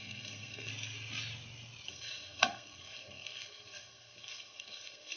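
Wooden spatula stirring and tossing macaroni and vegetables in a nonstick wok over a light, steady sizzle, with one sharper knock about two and a half seconds in.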